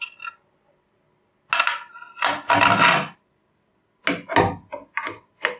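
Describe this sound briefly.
Steel parts of an antique hand-cranked hammer drill being handled and fitted into its cast aluminium housing: a string of separate metal clinks, clicks and short scrapes with silences between, a few ringing briefly.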